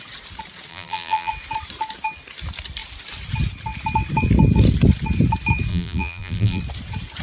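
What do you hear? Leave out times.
Sheep bells clinking irregularly as a flock of sheep moves and feeds, mixed with sharp snapping and rustling of shrub twigs and leaves being browsed.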